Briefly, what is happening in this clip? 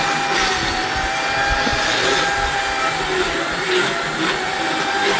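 Motorized equine dental float running in a horse's mouth, a steady whine that dips in pitch several times as it grinds the teeth, with a rasping scrape over it.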